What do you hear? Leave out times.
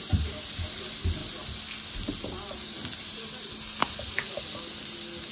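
Beef fillet steak sizzling on a hot iron griddle plate.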